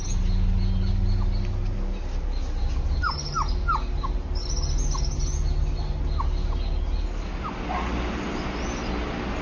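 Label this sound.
electric fan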